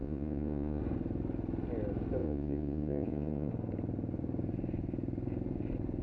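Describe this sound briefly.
2017 SSR SR125 pit bike's single-cylinder four-stroke 125cc engine idling steadily while the bike stands still, with a few brief words over it.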